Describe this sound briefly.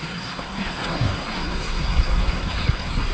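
Water splashing at the edge of a carp pond as a caught fish is put into the water by hand.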